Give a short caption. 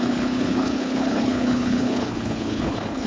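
ATV (quad bike) engine running while riding, its pitch rising and falling as the throttle is worked.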